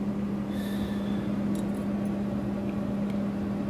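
A steady low mechanical hum, like a running fan or appliance motor, with a few faint light clicks and clinks about one to two seconds in.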